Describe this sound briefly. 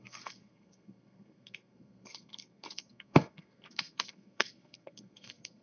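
Typing on a computer keyboard: faint, irregular key clicks in short runs, a few of them sharper and louder.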